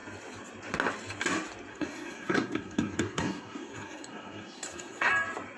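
Metal cake tin knocking against a plate several times as it is turned over and tapped to release the steamed sponge cake.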